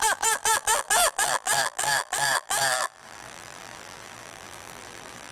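Black-and-white ruffed lemur giving its loud call: a rapid series of harsh, honking cries, each a little longer than the last, that stops abruptly about two and a half seconds in.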